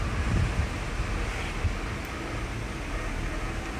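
Steady background noise like a fan's hum, with no distinct event standing out.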